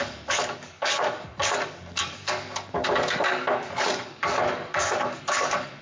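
Bolts on a steel cargo-rack tray being tightened with a wrench and ratchet, about two sharp metallic strokes a second, each making the steel panel ring briefly.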